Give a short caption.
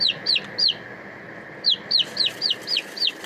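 Two-week-old chicks peeping.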